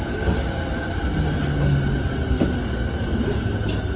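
JR 209 series 500 subseries electric train heard from inside the car, braking to a stop at a station platform: a steady low rumble of the wheels on the rails, with a low electric motor hum rising and fading as it slows.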